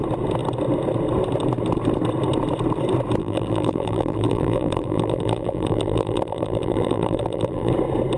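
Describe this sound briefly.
Suzuki adventure motorcycle's engine running steadily as the bike rides along a gravel track.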